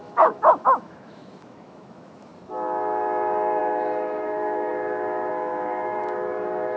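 A Lhasa apso gives three quick, sharp barks in a row. About three seconds in, a horn sounds one long, steady chord for about five seconds: a train horn.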